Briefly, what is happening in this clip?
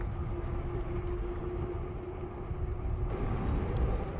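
Wind buffeting and rushing over the camera microphone on a moving e-bike, a loud low rumble.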